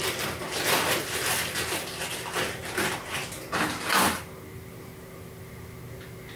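A small plastic bag of terminal bolts crinkling and rustling as it is torn open and handled, with small clicks, then one loud sharp knock about four seconds in. A few faint ticks follow as the bolts are tried in a battery cell's terminals.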